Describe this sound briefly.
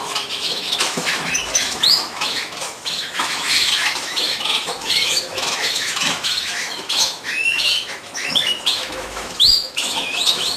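Gloster canaries at the nest, hen and nestlings, giving a steady stream of short, high chirps and cheeps while she feeds the chicks. A few sharp knocks are spread through the stretch.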